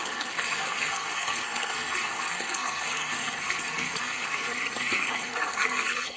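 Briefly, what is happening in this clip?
Water jetting from an inlet pipe into a nearly full plastic water drum, a steady splashing gush.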